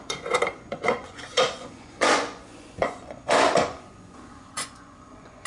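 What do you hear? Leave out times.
Clicks and clatter of the Silvercrest waffle maker's interchangeable plates being handled and fitted.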